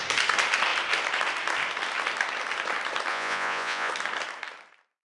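Audience applauding: dense clapping breaks out suddenly at the end of the performance, holds steady, and fades away near the end.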